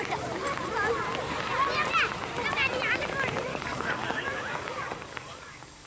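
Many children's voices shouting and calling over one another as they run on a dirt field, with light footfalls. The sound fades toward the end.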